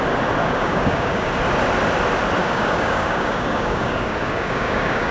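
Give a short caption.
Heavy rain pouring down in strong wind, a steady, even rush of rain and wind with no let-up.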